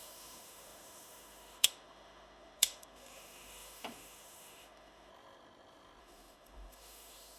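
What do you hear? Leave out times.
Rasping, scraping handling of a small handheld object.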